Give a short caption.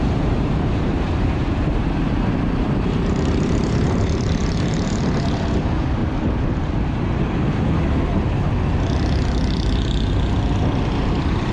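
Motorcycle riding in city traffic, heard through a helmet-mounted microphone: a steady dense rush of engine, road and wind noise, with surrounding cars and trucks.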